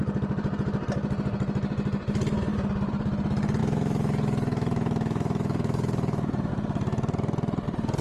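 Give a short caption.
Predator 212 Hemi single-cylinder engine with a header pipe, fitted with a stock Tillotson 212 cam and 22-pound valve springs, running on a minibike just after starting.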